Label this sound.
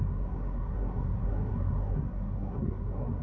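ambience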